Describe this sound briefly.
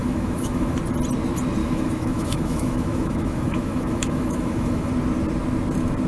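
Steady drone of a solder fume extractor's fan running, with a few faint small clicks now and then.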